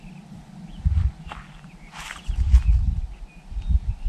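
Outdoor ambience on a moving, handheld microphone: irregular low rumbles about a second in and again through the second half, a brief rustle around two seconds in, and faint short high chirps in the background.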